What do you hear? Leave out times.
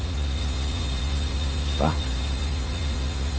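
Steady electrical mains hum in the recording.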